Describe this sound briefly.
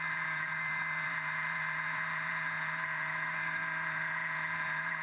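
Electric brushless motor and pusher propeller of a Skywalker V3 1680 FPV plane running at steady cruise throttle, picked up by the onboard camera: a constant, unchanging whine over a rushing hiss.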